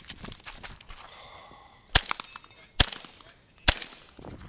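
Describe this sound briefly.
Semi-automatic Benelli Taran Tactical 12-gauge shotgun firing, heard from the shooter's position.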